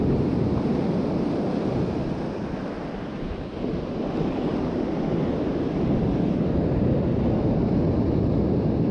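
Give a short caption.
Ocean surf breaking and washing up a sandy beach, swelling and easing with each wave, with wind rushing over the microphone.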